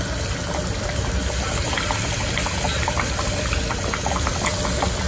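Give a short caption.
A saucepan of butter-and-broth seafood sauce boiling, with steady bubbling and many small pops. Coca-Cola is poured from a metal measuring cup into the pot.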